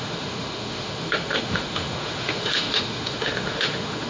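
Light plastic clicks and taps, scattered irregularly from about a second in, as a smartphone is turned over and refitted in the spring-loaded phone holder on a toy drone's remote controller.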